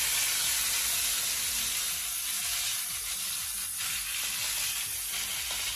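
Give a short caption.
Beef steaks sizzling in hot oil in a nonstick frying pan on a gas burner: a steady, dense hiss.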